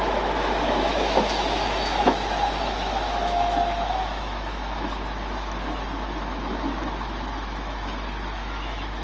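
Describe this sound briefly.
Derby Lightweight diesel railcar M79900 passing by.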